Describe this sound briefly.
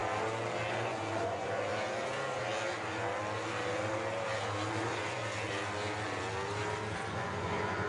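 A pack of MotoGP racing motorcycles' four-cylinder engines running hard at high revs, several bikes overlapping. The pitch rises and falls continuously as riders roll the throttle and shift gears through a corner.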